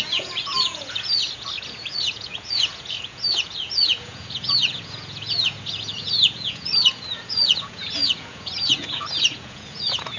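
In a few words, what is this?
quail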